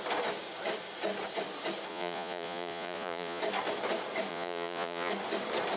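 1883 Hunslet narrow-gauge steam locomotive running along the line, heard from its footplate: a steady hiss of steam with a quick rhythmic beat, about three a second.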